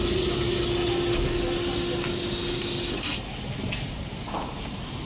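A steady mechanical hum with hiss that cuts off about two and a half seconds in, leaving quieter background with a few faint clicks.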